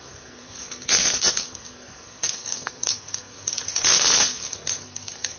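Plastic K'nex rods and connectors clattering as objects are dropped and thrown onto a K'nex toy car, in two loud rattling bursts about a second in and about four seconds in, with scattered smaller clicks between.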